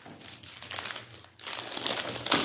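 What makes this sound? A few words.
plastic wrapping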